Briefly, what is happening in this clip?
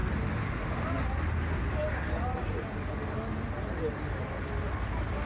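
Street noise: scattered voices over a steady low rumble of traffic and engines.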